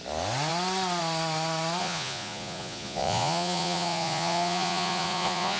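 Gasoline chainsaw revved up to full speed twice, each time held high for about two seconds before dropping back toward idle.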